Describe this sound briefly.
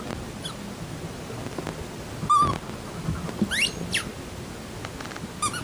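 Australian shepherd puppy whining in short high-pitched whimpers.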